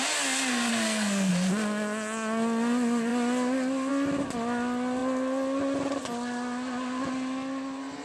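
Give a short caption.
Rally cars running flat out one after another, engines at high revs. Pitch climbs and drops in steps as they shift gear, with brief quieter gaps between passes. Among them is a Peugeot 207 S2000 with its two-litre naturally aspirated four-cylinder.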